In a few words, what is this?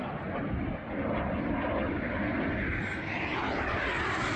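airplane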